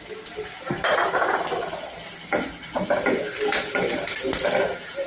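Spatula stirring cumin and fenugreek seeds in hot oil in a non-stick kadhai: scattered clicks, taps and scrapes against the pan, with a sharp clink about a second in and a busier run of clicks past the middle.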